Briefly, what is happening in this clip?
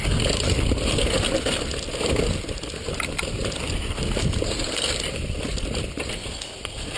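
Downhill mountain bike riding over a rough dirt singletrack, heard from a camera on the rider: a continuous rumbling rush of tyres on loose ground and wind on the microphone, with scattered sharp clicks and knocks as the bike rattles over bumps.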